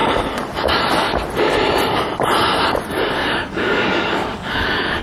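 A person breathing hard while hiking uphill, a steady run of hissing breaths about every two-thirds of a second, with a few faint clicks.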